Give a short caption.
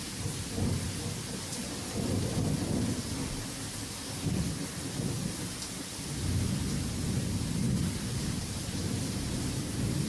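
Heavy rain hissing steadily.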